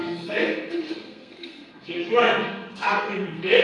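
Speech: voices talking in bursts throughout, words the transcript did not catch.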